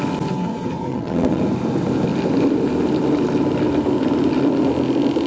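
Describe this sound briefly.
Cordless car polisher running steadily on its low 3300 rpm setting, its waxing pad spreading wax over car paint.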